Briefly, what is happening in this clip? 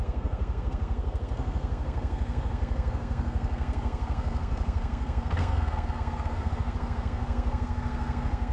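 Honda Monkey's 125 cc single-cylinder four-stroke engine running at a steady cruise, with wind buffeting the microphone.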